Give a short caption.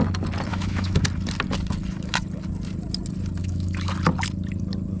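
Cast net being hauled in by hand on a kayak: scattered knocks and clacks as the net and its weights and floats come aboard, over a steady low hum.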